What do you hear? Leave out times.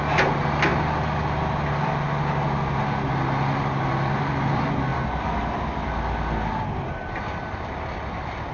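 Caterpillar 3126 diesel engine of a 1998 Ford LT8501 crane truck running as the truck drives and turns, its pitch stepping up and down with throttle and gear changes. A few sharp clicks or knocks and a faint repeating beep are heard over it.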